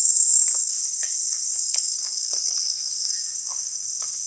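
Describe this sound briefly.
Chorus of tropical forest insects.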